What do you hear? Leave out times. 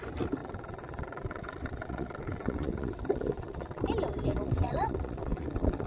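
Small outboard motor running on an inflatable dinghy under way, with children's voices over it.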